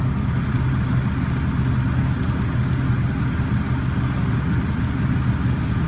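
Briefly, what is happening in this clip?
Homemade magnet-motor rig running, its 12 V DC electric starter motor turning crankshafts and spinning neodymium magnet discs.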